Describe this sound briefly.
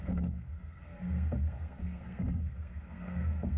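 Rowing shell under way at a steady stroke rate of 28.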